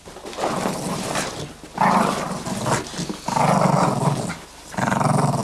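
A Staffordshire Bull Terrier growling in a series of about four rough growls, each a second or so long.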